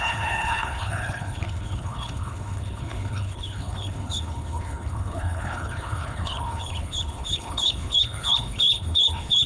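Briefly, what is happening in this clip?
Baby poultry peeping: a faint run of high peeps early.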